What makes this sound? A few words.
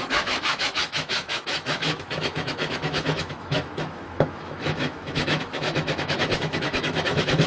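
hand saw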